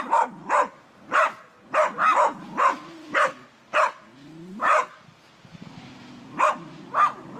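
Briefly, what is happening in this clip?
Small terriers barking repeatedly at a snake, in quick runs of sharp barks broken by short pauses.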